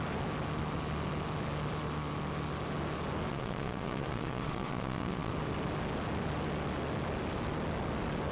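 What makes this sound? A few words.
model airplane engine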